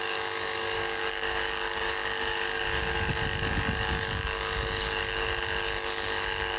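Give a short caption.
Cordless 24-volt washing pump running with a steady whine, water hissing from its spray gun.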